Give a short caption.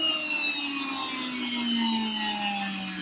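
WonderMill electric grain mill switched off and spinning down.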